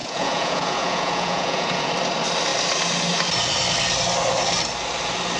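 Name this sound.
belt sander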